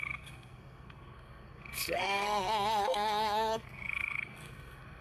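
Frogs calling in short buzzy trills, at the very start and again about three and a half seconds in. Between them comes a long, wavering vocal sound, the loudest thing heard.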